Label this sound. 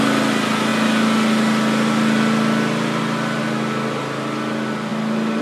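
lawn tractor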